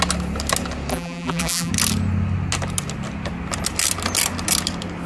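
Socket wrench with a 10 mm socket clicking in short, irregular runs as bolts are being loosened.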